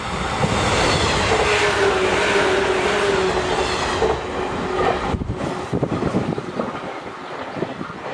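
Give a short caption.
JR West 115 series electric multiple unit approaching and passing.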